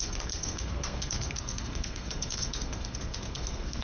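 Typing on a computer keyboard: a quick, irregular run of faint key clicks as a short phrase is typed.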